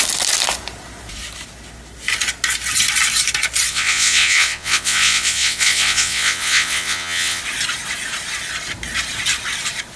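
A short crackle of a foil-paper packet as the last powder is shaken out. From about two seconds in, a small plastic spoon stirs powder into water in a plastic candy-kit tray, a fast scraping and clicking against the plastic that stops near the end.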